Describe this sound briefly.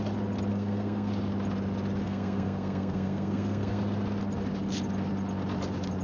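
Military utility vehicle's engine running steadily as it drives.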